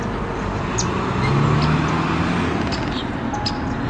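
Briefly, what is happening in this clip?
Outdoor ambience: a steady rushing noise that swells and eases, with many short, high bird chirps scattered over it.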